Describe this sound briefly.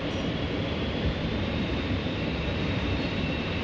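Running noise inside a moving R160A subway car: a steady rumble of wheels on rail. Over it runs a thin high whine that slowly rises in pitch.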